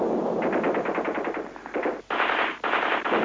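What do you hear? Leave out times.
Rapid automatic machine-gun fire in long runs over a continuous din of battle.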